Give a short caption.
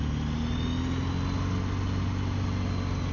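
Rotax piston aircraft engine running steadily, heard from inside the cockpit.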